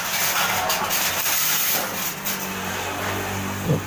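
Engine of a passing vehicle running as a steady low hum that grows louder about halfway through, with a short knock near the end.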